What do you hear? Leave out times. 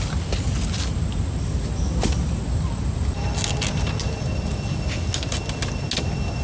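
Scattered light clicks and knocks of thin wooden poles being handled and pushed into sandy ground, over a low rumble.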